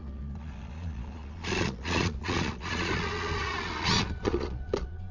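Ryobi cordless impact driver hammering a screw into stacked wood blocks: a few short bursts about one and a half seconds in, then a longer run that stops about four seconds in.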